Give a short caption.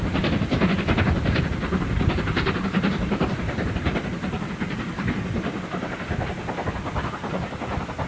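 A steam tank locomotive working a goods train past.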